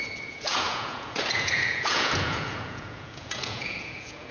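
Badminton rally: rackets striking the shuttlecock about five times, roughly one sharp crack a second, each echoing in a large hall. Short shoe squeaks on the court come between the shots.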